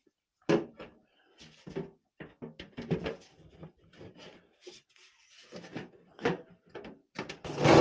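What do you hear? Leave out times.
Sheet-metal boiler jacket panel being handled and fitted back on top of an oil boiler: irregular knocks, clunks and scrapes of thin metal.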